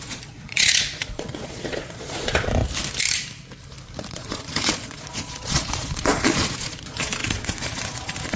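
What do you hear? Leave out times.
Clear plastic wrap being pulled off an adjustable dumbbell, crinkling throughout, with a few loud sharp rips as it tears.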